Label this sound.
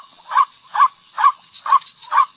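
waterhen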